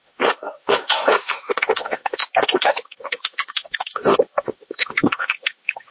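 Close-miked wet chewing and lip-smacking of a person eating water rice and fried fish, a run of short clicks and smacks. A sip of water from a glass comes a little after three and a half seconds in, and a short low knock follows about a second later.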